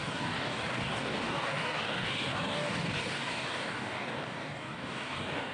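Small sea waves washing onto a sand and coral-rubble beach, the surf noise swelling to a peak about halfway through and then easing off as the wave draws back.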